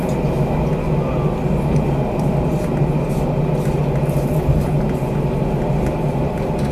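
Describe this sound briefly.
Cabin noise inside a DR2800 diesel multiple unit: a steady low diesel engine hum with running noise from the train.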